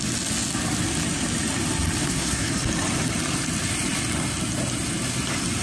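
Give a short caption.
Heavily marbled beef steak sizzling on a hot tabletop barbecue grill, over a steady low rumble.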